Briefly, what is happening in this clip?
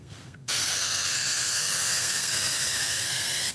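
Aerosol can of spray contact adhesive spraying in long, steady hisses, four in all.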